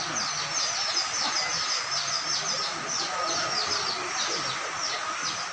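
Small birds chirping busily: a continuous stream of short, high, downward-sweeping chirps, several a second, over faint distant voices.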